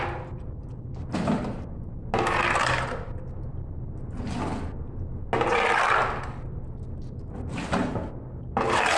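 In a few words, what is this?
scraping tool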